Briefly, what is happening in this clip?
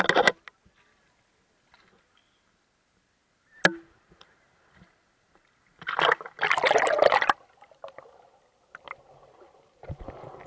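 Muffled splashing and gurgling of water heard through an underwater camera: several loud splashes.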